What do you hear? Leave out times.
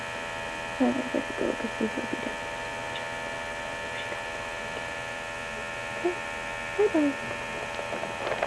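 Small electric air pump running steadily as it inflates an air mattress: a constant motor hum that holds the same pitch throughout.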